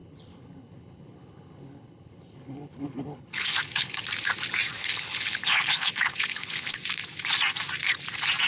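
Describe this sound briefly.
Songbirds calling outdoors.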